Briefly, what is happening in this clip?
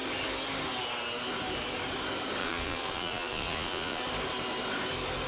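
Electric hand mixer running steadily, its beaters whipping cream cheese frosting of confectioners' sugar, cream cheese and margarine in a bowl to beat out the lumps.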